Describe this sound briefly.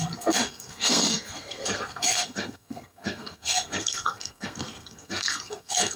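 A person chewing and eating food.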